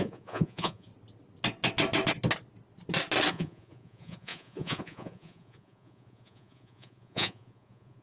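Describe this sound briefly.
Sharp metallic knocks and clinks in bursts: a punch being struck to drive the old pins out of a rusty meat cleaver's wooden handle, and the loose steel blade and pins clattering on a metal workbench.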